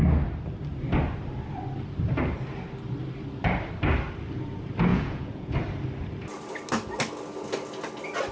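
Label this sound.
knocks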